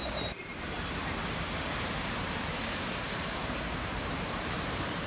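Street sound that cuts off a little under half a second in, giving way to a steady, even rushing noise of road traffic as heard from a moving car.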